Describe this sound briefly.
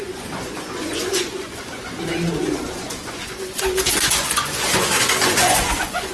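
Domestic pigeons cooing, low throaty coos throughout.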